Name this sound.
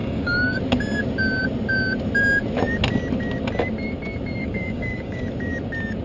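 variometer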